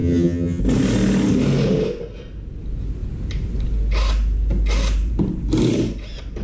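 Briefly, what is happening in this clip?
A steady low rumble under repeated scrapes, knocks and clatter as plastic appliance parts and wiring are handled and moved across a concrete floor, with louder scraping bursts now and then.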